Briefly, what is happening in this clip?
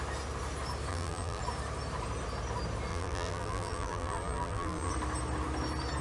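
Heavy diesel construction machinery running with a steady low drone.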